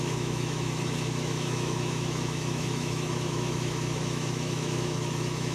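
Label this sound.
trowel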